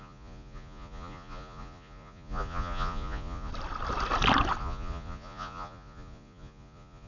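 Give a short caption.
Water sloshing and gurgling around an action camera held at the surface by a swimmer, as the camera dips in and out of the water. The sound comes in uneven bursts.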